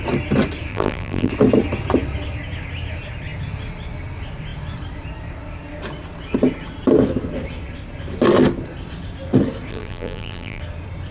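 A few short scrapes and knocks of hands clearing dirt and weeds from a concrete roof floor, loudest about halfway through and again a little later, over steady outdoor background noise.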